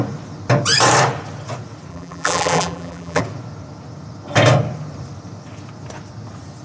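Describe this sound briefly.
Flatbed trailer strap winch being cranked tight with a winch bar.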